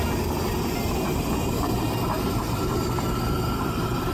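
A train running by on the railway line, a steady noise without a break.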